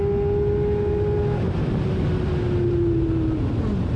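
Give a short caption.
Honda CBR600RR's inline-four engine at high revs, with heavy wind rush.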